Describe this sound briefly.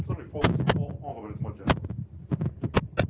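An uneven series of about ten sharp knocks or thumps over a low hum, with a man's voice between them.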